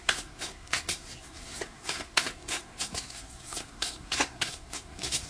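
A deck of tarot cards being shuffled by hand: packets of cards dropping from one hand onto the deck in the other, making sharp irregular slaps and flicks at about three a second.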